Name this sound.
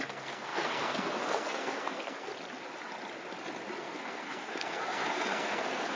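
running water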